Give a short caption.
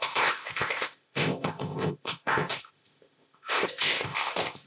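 Upper Deck Stature hockey card pack being taken from its box and torn open.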